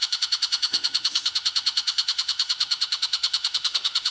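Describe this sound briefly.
Ciblek gunung, a prinia, singing in the 'bren' style: a loud, unbroken machine-gun trill of very fast, evenly repeated high notes that runs on without a pause.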